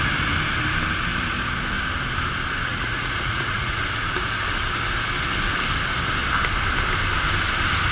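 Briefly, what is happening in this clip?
Motorcycle engine running as the bike pulls away and rides along a rain-wet road.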